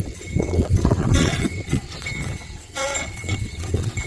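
A pair of bullocks pulling a wooden plough through dry field soil, with uneven scuffing and rustling, and a short call about three seconds in.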